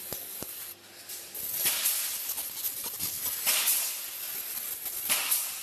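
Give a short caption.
Fiber laser machine cutting thin silver sheet.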